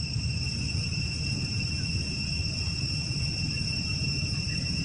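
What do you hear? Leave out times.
A steady, unbroken high shrilling of an insect chorus, holding two even pitches throughout, over a low steady background rumble.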